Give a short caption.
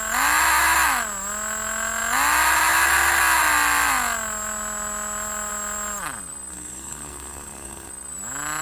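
Electric drill motor whirring, its pitch rising and falling as it speeds up and slows down, with a faint steady high whine on top.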